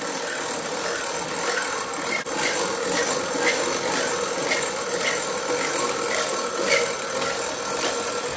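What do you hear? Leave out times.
A log being hauled up loading ramps onto a portable sawmill's bed with a hand winch.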